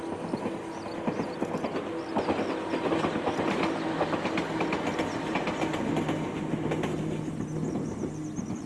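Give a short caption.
Two-car electric commuter train passing at a distance, its wheels clicking over rail joints.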